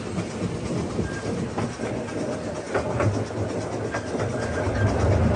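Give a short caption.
Open narrow-gauge railway carriage running along the track: a steady wheel rumble with irregular sharp clicks from the rail joints.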